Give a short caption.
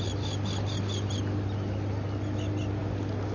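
Terns calling in groups of quick repeated high notes over the wash of the sea. A low steady engine drone, likely a boat's, runs underneath through the first two-thirds and cuts off abruptly.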